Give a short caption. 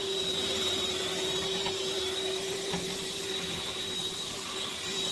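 Electric mixer motor running steadily, a constant whine over whirring noise.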